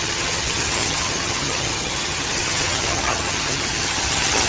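Water of the Horseshoe Falls pouring past a tunnel opening behind the falls: a steady rush of falling water.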